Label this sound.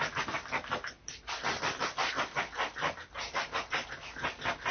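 rubbing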